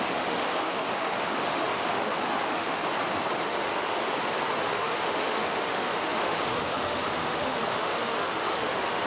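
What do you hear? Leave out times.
Fast stream water rushing and splashing over rocks in a small cascade, a steady, loud, unbroken rush of whitewater.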